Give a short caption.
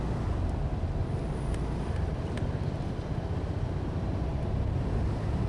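Underground car park ambience: a steady low rumble of engines and traffic echoing in the concrete basement, with a faint constant hum.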